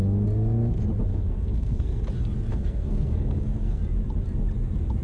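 Inside the cabin of an APR Stage 2 tuned 2017 VW MK7 GTI: the turbocharged four-cylinder's note rises under acceleration for about the first second, then settles into a steady low engine and tyre rumble on wet pavement.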